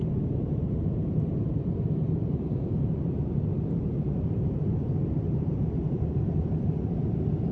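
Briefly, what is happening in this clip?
Steady low rumble of a Boeing 787-9 airliner cabin, a dense noise without distinct tones.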